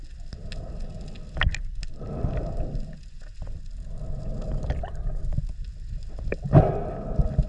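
Underwater ambience picked up by a submerged camera: a steady low rumble of moving water with rushing surges every couple of seconds, as the swimmer moves through the water, and scattered sharp clicks.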